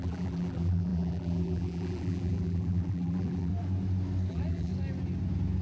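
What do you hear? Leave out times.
Several supercar engines, among them a Lamborghini Murciélago V12 and a McLaren 12C twin-turbo V8, running at low revs as the cars drive slowly past one after another. The engine note steps to a new pitch several times as each car takes over, with some light revving.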